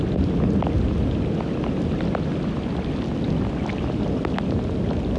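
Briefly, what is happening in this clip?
Heavy rain falling steadily on wet ground and standing water, with a few sharp drop taps scattered through it.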